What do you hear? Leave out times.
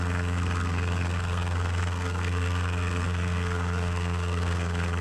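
The engine of an RLU-1 Breezy homebuilt pusher airplane running steadily in flight, a constant low drone with no change in pitch, mixed with propeller and wind noise over the open airframe.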